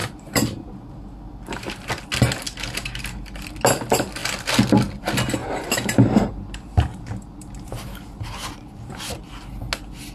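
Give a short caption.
Handling noise close to the microphone.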